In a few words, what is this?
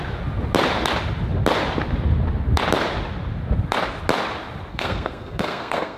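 firework cake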